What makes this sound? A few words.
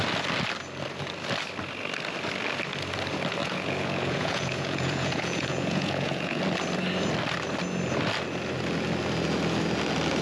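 snowblower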